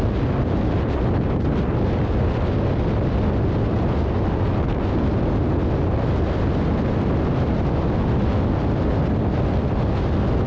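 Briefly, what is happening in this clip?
Wind buffeting the microphone of a camera on a battery-powered vehicle ridden at high speed: a steady, loud rumble that is heaviest in the low end and never lets up.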